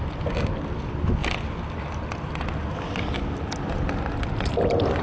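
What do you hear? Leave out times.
A tautog dropped back into the water over the side of a kayak.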